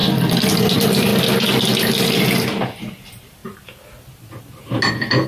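Tap water running from a faucet into a stainless steel sink, then shut off about two and a half seconds in. A short, sharp sound follows about four and a half seconds in.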